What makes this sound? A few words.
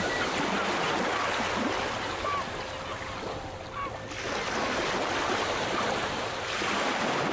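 waves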